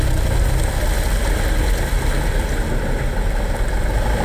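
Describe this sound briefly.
Truck diesel engine running slowly as a loaded Mitsubishi light truck works through deep mud.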